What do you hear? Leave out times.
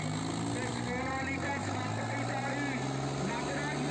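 Diesel engines of two tractors, a Sonalika DI 745 III and a New Holland 5620, labouring under full load as they pull against each other in a tug-of-war: a steady, loud engine drone.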